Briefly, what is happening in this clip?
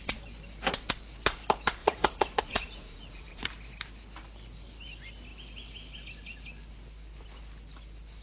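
Insects chirping in a steady, rapid pulse.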